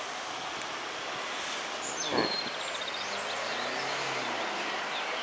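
Steady open-air background noise, with one brief sharp sound and a few high chirps about two seconds in.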